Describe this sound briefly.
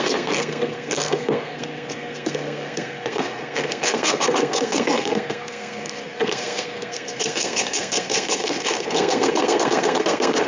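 Socket ratchet clicking in long runs of rapid clicks, with quieter pauses between them, as bumper bolts are driven in.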